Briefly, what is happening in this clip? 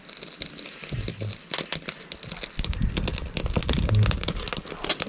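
Paper tea packet crinkling as it is handled, and a wood fire crackling in a rocket stove, making many sharp, irregular crackles and clicks.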